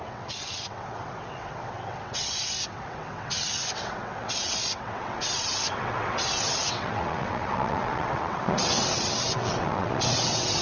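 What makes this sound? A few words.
spray can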